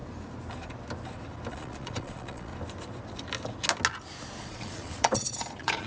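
Sections of a fiberglass wire-running rod being handled and unscrewed at their brass joints as the rod is pulled back out: light clicks, then short metallic rattles about three and a half seconds in and again near the end, over a faint low hum.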